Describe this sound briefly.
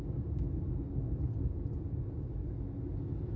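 Steady on-board road noise of a vehicle travelling along a highway: a continuous low rumble of engine, tyres and wind.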